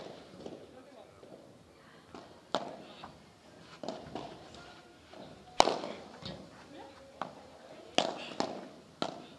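Padel rally: sharp pops of paddles striking the ball and of the ball bouncing off court and glass, about ten hits. The loudest comes about five and a half seconds in, and the hits come faster, roughly two a second, late on.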